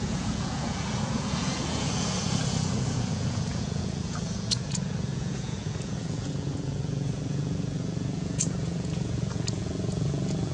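Steady low rumble of a running engine in the background, with a short hiss about a second in and a few sharp clicks, the loudest just after four seconds in.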